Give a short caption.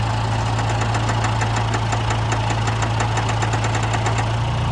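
John Deere 455E crawler loader's diesel engine running steadily with a low hum.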